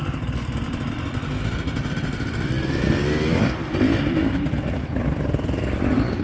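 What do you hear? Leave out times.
Enduro dirt bike engines revving hard under load on a steep rocky climb.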